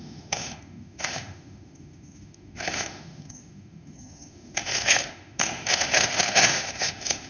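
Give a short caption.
Loose metal screws clinking and rattling in a box as a hand rummages through them.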